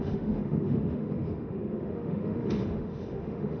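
Road and tyre noise heard inside a Tesla's cabin while it drives at about 40 mph, a steady low rumble, with one brief click a little after halfway.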